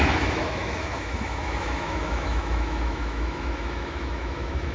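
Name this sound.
train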